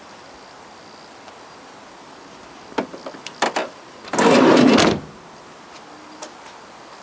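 Citroen Berlingo's rear sliding side door being handled and slid shut: a few sharp clicks from the handle and catch, then one loud rush of under a second that stops abruptly as the door closes.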